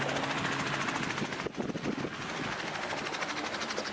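A light helicopter running on the ground, its rotor beating in a fast, even chop, over the hum of a vehicle's engine.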